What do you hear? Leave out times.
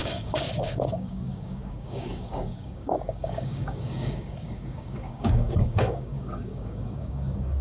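Handling clicks and knocks at a bench power supply, with test clips on an electrolytic capacitor and the supply's control knob being worked.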